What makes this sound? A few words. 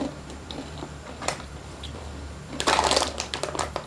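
snack packet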